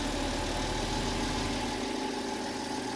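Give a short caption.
Propane forklift's engine running steadily as it drives across a concrete floor.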